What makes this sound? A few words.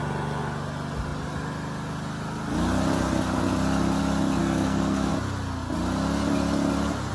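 engine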